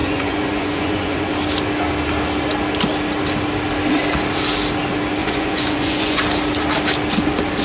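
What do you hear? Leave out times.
Hands rubbing and smoothing a freshly glued paper cover flat against its card backing.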